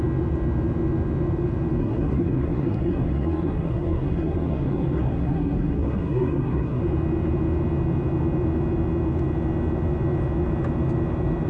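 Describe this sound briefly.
Boeing 737-800's CFM56-7B jet engines heard from inside the passenger cabin: a steady, even roar of engine and air noise with a constant high whine of fan tones over it.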